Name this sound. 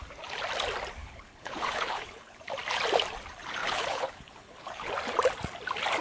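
river water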